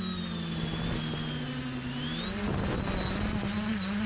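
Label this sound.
quadcopter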